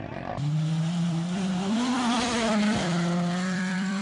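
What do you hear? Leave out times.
Rally cars passing at speed on a dirt stage, engines revving hard, their pitch climbing and dropping again and again.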